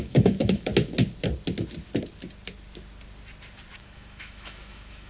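Quick footsteps on a staircase: a rapid, uneven run of knocks that stops about two seconds in.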